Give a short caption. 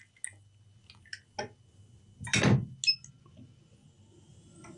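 A few light clicks and a knock.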